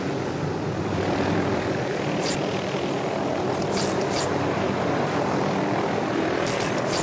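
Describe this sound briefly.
Steady aircraft engine drone under rushing wind, with a few short high clicks scattered through.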